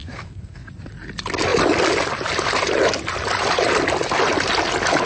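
Soapy water splashing and sloshing in a tub as a plastic toy train is swished and scrubbed in it by hand, starting about one and a half seconds in.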